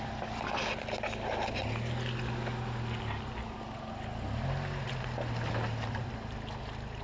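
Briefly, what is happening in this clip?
Jeep Wrangler engines running at low revs as they crawl down a rocky creek bed, the hum rising and falling a little in pitch, with scattered clicks and knocks.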